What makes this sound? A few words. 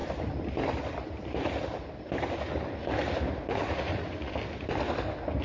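fireworks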